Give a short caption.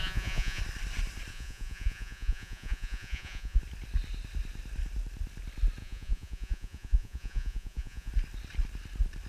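Skis hissing and scraping over packed snow on a downhill run.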